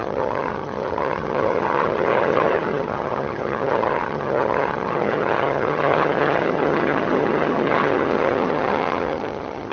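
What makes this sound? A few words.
aircraft engine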